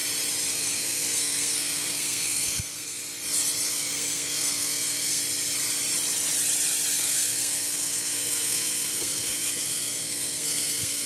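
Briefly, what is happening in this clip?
Steady hiss of a soft-wash spray wand jetting cleaning solution onto clay barrel roof tiles, over a constant low hum.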